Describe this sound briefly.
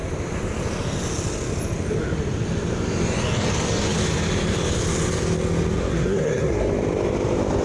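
Vehicle engine running and road noise while driving in traffic: a steady low rumble and hiss.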